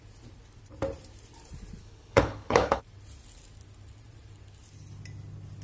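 Glass baking dish full of cake batter knocked against the tabletop to settle and level it: one knock, then two louder knocks a second or so later. A steady low hum comes in near the end.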